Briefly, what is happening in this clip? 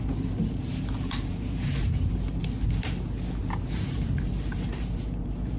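Dungeness crab shell being cracked and pulled apart by hand, close to the microphone.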